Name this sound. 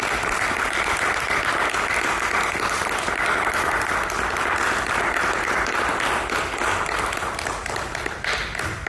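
applause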